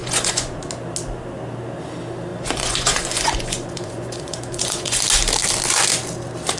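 Foil wrapper of a Prizm basketball retail card pack crinkling as it is handled and torn open, in bursts at the start, about three seconds in and again about five to six seconds in.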